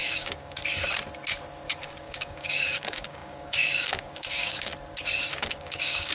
Peeling a vegetable with a vegetable peeler